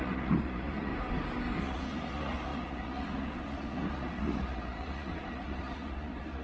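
Warsaw Metro train running into the platform: a steady rumble with a motor hum and a couple of light knocks about half a second in.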